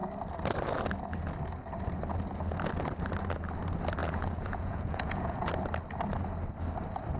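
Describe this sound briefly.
Mountain bike riding fast over a rutted dirt track, picked up by a camera mounted on the bike or rider: a steady rumble of wind and tyres, broken by frequent knocks and rattles as the bike jolts over bumps.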